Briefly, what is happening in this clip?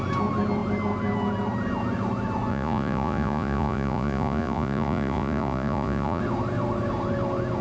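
Fire engine sirens heard from inside the cab while responding.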